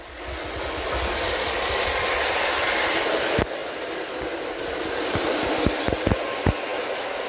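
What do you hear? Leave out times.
Lionel 646 steam locomotive pulling a 2046W whistling tender on O gauge tinplate track.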